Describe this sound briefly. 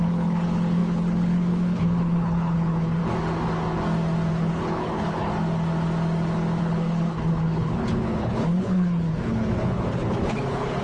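Alfa Romeo GTV engine running under load, heard from inside the cabin.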